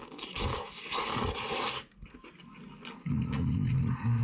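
Instant cup noodles slurped up off a fork for about two seconds, then chewing with a low hummed 'mmm' lasting just over a second.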